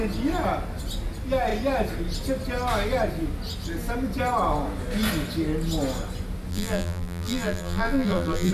Zhongzheng, Keelung - Old people
A group of old men sitting outside the community center chat Sony PCM D50 + Soundman OKM II